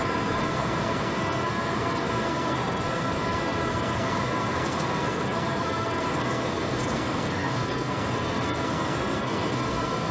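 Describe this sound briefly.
Twin turboprop engines of an ATR 72-500 heard from inside the cockpit while taxiing at low power.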